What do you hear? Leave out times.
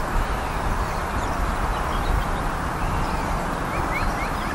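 Birds calling over steady faint outdoor background noise.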